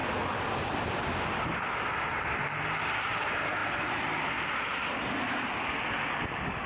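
Street traffic going by: tyre and engine noise of passing vehicles as a steady rushing sound that swells through the middle and eases off near the end, over a faint low engine hum.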